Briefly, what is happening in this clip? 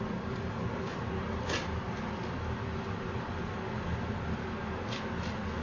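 Steady drone of the coal forge's blower, with a few sharp clinks of tongs and metal.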